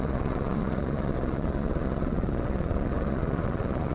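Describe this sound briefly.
Helicopter running at close range on the ground, its rotor turning: a loud, steady rotor and engine noise with a thin high whine.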